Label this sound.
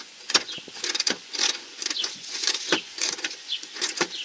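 TV mount bolt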